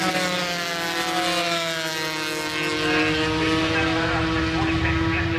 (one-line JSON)
{"title": "Castle Donington, UK - British Motorcycle Grand Prix 2002 ... 125 ...", "date": "2002-07-14 09:00:00", "description": "125cc motorcycle warm up ... Starkeys ... Donington Park ... warm up and all associated noise ... Sony ECM 959 one point stereo mic to Sony Minidisk ...", "latitude": "52.83", "longitude": "-1.37", "altitude": "81", "timezone": "Europe/Berlin"}